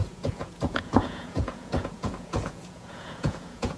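Paint-covered fingertips dabbing dots of acrylic paint onto canvas: soft, uneven taps, about two or three a second.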